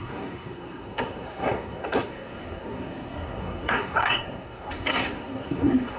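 Kitchen clatter: about six short, sharp clinks and knocks of utensils and dishes handled around a frying pan, with a faint steady tone through the middle.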